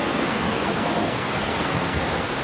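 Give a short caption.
Steady rush of creek water running over rapids.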